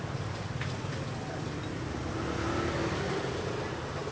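A motor vehicle engine rumbling steadily, swelling to its loudest about two and a half seconds in and then easing, like traffic passing close by.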